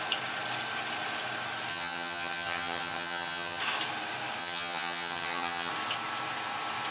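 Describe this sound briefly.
Battered tempura deep-frying in a wok of hot oil: a steady sizzling and bubbling, with occasional light clicks.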